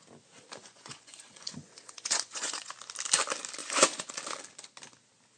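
A foil wrapper of a 2014 Topps Finest baseball card pack being torn open and crinkled by hand. There are light rustles at first, and the tearing and crinkling is loudest in the middle, stopping about four and a half seconds in.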